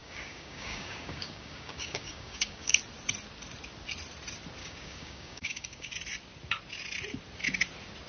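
Knife peeling a raw potato by hand: faint, crisp cutting and scraping strokes, scattered at irregular intervals with a denser run of them in the second half.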